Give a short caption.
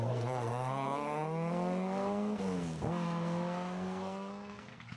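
Peugeot 205 rally car's engine driven hard on a tarmac stage, its note climbing and falling with throttle and gear changes.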